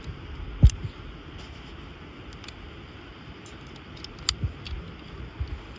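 Scattered light metallic clicks and taps of a Tibloc rope clamp and locking carabiner being unclipped and re-clipped on a rope, with faint rope handling and a steady background hiss. The sharpest click comes a little before four and a half seconds in.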